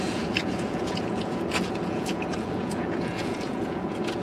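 Steady hum inside a car cabin, with a few light clicks and smacks of people eating takeout with plastic forks.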